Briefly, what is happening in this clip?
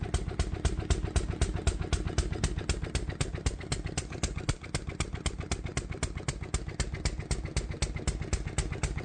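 A 1946 International Harvester Type LB 1½ hp single-cylinder stationary engine running steadily on its own.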